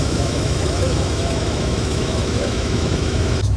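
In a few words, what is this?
truck engine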